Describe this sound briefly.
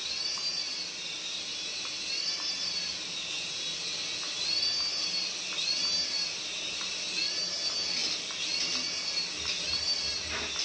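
Tiny electric motors and twin stacked rotors of a toy RC helicopter whining high.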